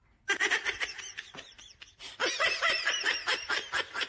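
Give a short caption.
A short swooping sound.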